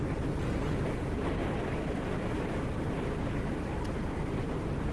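Steady low rumble of roadside outdoor noise, with wind on the microphone and traffic from the nearby freeway blending into one even roar. There are no distinct events and no bleating.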